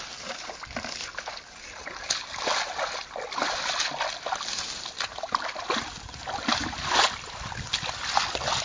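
Bare feet wading through shallow muddy water, with irregular squelches and small splashes at each step.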